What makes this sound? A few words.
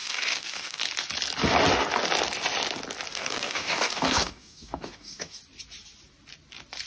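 gym chalk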